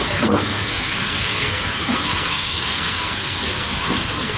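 Chicken pieces with freshly added tomato slices sizzling in hot oil in a non-stick wok, a steady frying hiss, while a wooden spatula stirs them.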